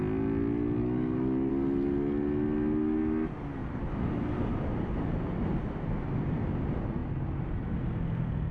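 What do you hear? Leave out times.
Motorcycle engine pulling through the gears.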